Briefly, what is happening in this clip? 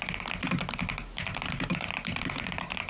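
Fast, continuous typing on an Angry Miao Cyberboard Terminal mechanical keyboard fitted with Aqua King switches and a three-layer tape mod: a dense run of keystrokes with a few short pauses.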